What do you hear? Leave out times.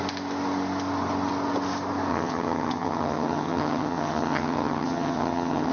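Steady drone of tree-clearing machinery, a wood chipper's engine and chainsaws running together.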